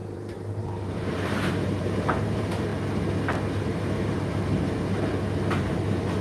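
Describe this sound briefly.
Indesit IDC8T3 condenser tumble dryer running mid-cycle: a steady motor and fan hum.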